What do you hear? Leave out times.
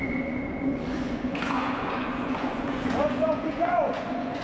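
Ice hockey play in an arena: skate blades scraping, sticks and puck clacking, and players' and spectators' voices calling out, over a steady low hum.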